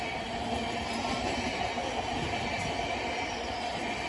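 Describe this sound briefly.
LHB passenger coaches of an express train running past at speed.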